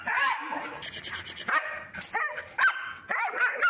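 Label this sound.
dog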